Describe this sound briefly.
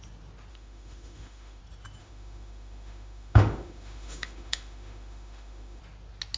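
Metal engine parts being handled and set down on a rubber-matted workbench.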